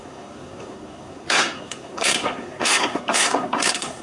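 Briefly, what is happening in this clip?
Ratchet and socket clicking while intake manifold bolts are loosened, with scattered single clicks and short runs.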